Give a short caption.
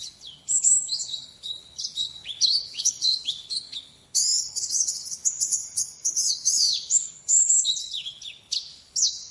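White-eye (Zosterops, 'pleci') singing: a fast, nearly unbroken stream of high twittering chirps and trills, with only brief pauses.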